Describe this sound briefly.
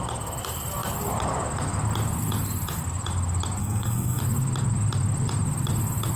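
A golf ball bouncing again and again on the steel head of an 8-pound sledgehammer.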